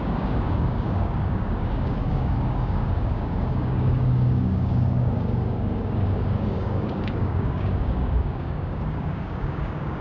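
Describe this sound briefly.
Vehicle engine rumbling steadily outdoors.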